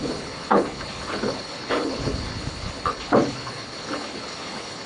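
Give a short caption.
Hammer blows: a few scattered knocks.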